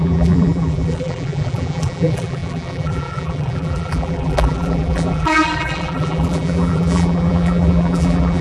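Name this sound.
truck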